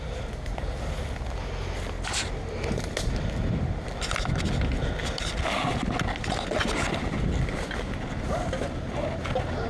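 Footsteps crunching through long dry grass and undergrowth, with leaves and twigs rustling and brushing against the camera, over a low wind rumble on the microphone. The rustling grows louder and busier around the middle.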